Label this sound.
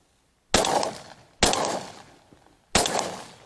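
shotgun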